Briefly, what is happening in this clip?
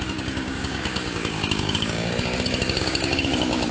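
Gas chainsaw cutting through a large fallen Douglas fir trunk.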